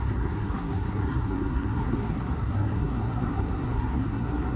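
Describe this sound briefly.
Steady cabin rumble inside a Boeing 737 MAX 8 on approach: airflow and CFM LEAP-1B turbofan engine noise heard from a window seat over the wing.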